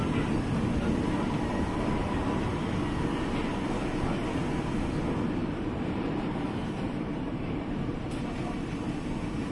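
Düsseldorf SkyTrain suspended-monorail car running along its elevated track: a steady low rumble.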